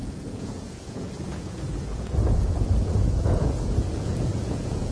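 Rushing water of the Banas river in spate, a steady wash with a heavy low rumble that grows louder about two seconds in.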